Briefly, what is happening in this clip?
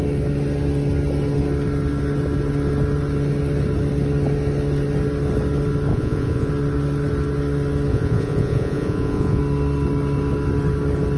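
Motorboat engine running steadily at speed, with wind rushing over the microphone.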